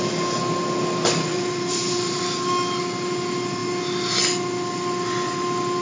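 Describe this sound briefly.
Automatic car wash machinery running: a steady motor hum with a few held tones, cloth brush curtains and water spray washing over the car, and several short knocks along the way.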